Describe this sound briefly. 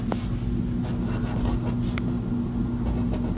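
Felt-tip marker scratching on cardboard in short, separate strokes as numbers are drawn, with a few light ticks as the tip lifts and touches down.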